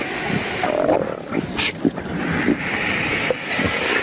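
Jackals and vultures squabbling over a giraffe carcass: a string of short calls and scuffling noises over a steady hiss.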